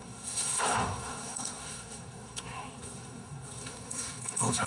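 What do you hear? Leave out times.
Tableware being handled: scattered light clinks and knocks.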